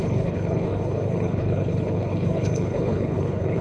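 Yamaha XMAX scooter's single-cylinder engine running steadily at low speed, a constant low drone.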